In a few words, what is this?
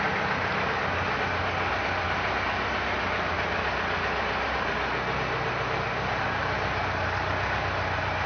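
motorcycle engine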